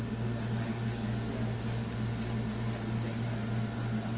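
Steady low electrical hum of a running appliance or machine, two even tones with no change in pitch or level.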